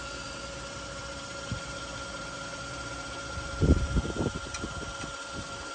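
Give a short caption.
Printhead washer's pump running steadily with a low hum and a thin whine, pushing cleaning liquid through the printhead nozzles.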